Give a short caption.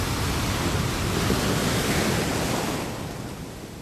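Ocean surf.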